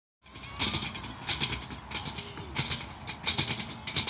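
Playground equipment springs creaking in a steady rhythm, a short metallic squeak about every two-thirds of a second, beginning about half a second in.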